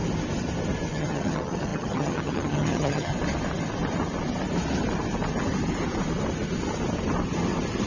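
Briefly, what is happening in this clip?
Steady rush of wind on the microphone at a moving passenger train's window, mixed with the running noise of the Coromandel Express on the track.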